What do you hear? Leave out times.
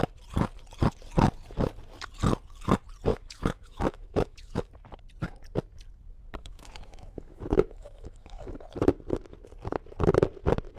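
Crushed ice being bitten and chewed close to a clip-on microphone.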